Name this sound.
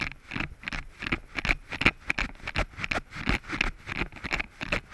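footsteps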